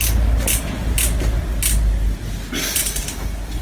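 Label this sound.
ratchet wrench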